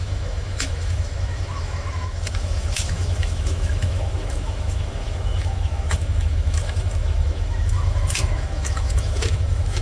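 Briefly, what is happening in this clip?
Hand pruning shears snipping small branches off a young tree.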